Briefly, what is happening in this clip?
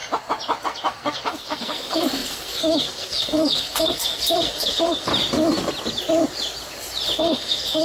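Chickens clucking.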